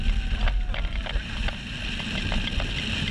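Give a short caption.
Steel roller coaster train running fast along its track: a steady low rumble with wheels clattering over the rails and wind buffeting the microphone.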